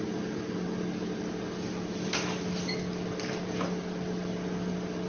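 Steady electrical hum with a hiss underneath, as of a fan or appliance running, with a light click about two seconds in and a few faint ticks after it.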